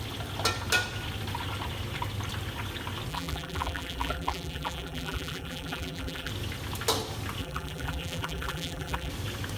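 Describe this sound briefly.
Commercial gas wok range running: a steady low rumble of the burners under frying.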